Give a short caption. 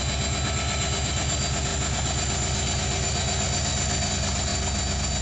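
WDP4D diesel locomotive running as it draws its train slowly in, a deep engine rumble under a high whine.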